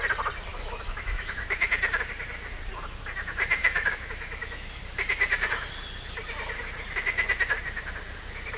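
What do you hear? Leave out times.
Frogs croaking in a pond.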